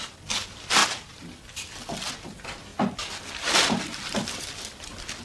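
A thin plastic carrier bag crinkling and rustling as it is handled, in a string of irregular short crackles, loudest about three and a half seconds in.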